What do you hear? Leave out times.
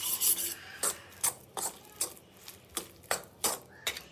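Kitchen utensils clinking and knocking against pots and dishes.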